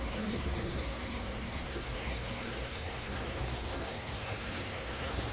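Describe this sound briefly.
Steady high-pitched drone of cicadas in midsummer.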